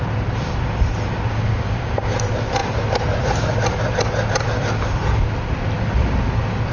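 Chef's knife chopping cooked lobster meat on a cutting board: a run of quick knocks in the middle, over a steady low hum.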